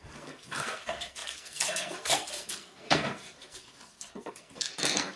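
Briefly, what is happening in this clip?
Picture books being picked up off a wooden floor and set on a wall shelf: a run of irregular knocks, taps and rustles.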